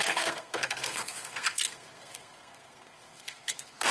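Plastic model kit parts trees rattling and clattering as they are handled and set down in a cardboard kit box: a burst of clatter in the first two seconds, a few light clicks, then another clatter near the end.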